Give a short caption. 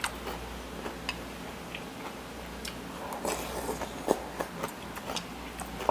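Someone eating a meal: chewing, with metal chopsticks and a spoon clicking against bowls and side-dish plates in scattered sharp taps, over a low steady hum.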